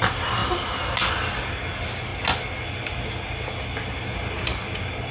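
Four small, sharp clicks of a repair tool against the internal parts of an opened Nintendo Switch. The loudest comes about a second in, another follows about a second later, and a faint one comes near the end.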